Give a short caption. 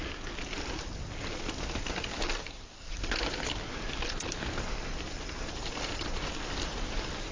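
Devinci Wilson downhill mountain bike rolling fast down a dirt singletrack: tyres running over dirt and roots with chain and frame clattering over the bumps, under heavy wind rumble on the action-camera microphone. The tyres are pumped hard to about 40 psi, so the small bumps come through as rattle.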